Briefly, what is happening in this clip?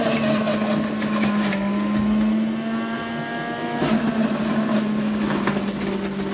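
Electric centrifugal juicer running with a steady motor hum whose pitch sags and recovers as carrots are pushed down the feed chute, the produce crackling as it is shredded in two stretches.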